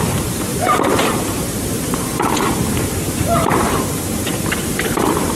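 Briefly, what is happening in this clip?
Tennis rally.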